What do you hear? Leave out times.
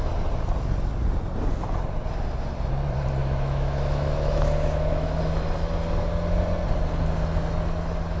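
Motorcycle engine running steadily while the bike is ridden along a winding mountain road.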